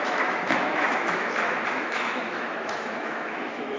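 Table tennis rally: the ball clicks sharply off rackets and table about every half second to second, over crowd noise and murmur that slowly dies down.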